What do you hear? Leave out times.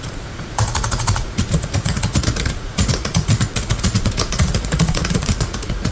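Computer keyboard typing: a long run of quick, irregular key clicks with soft thumps underneath.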